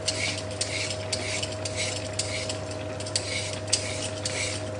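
Carrot being peeled with a vegetable peeler: quick, even scraping strokes, about two or three a second, over a steady low hum.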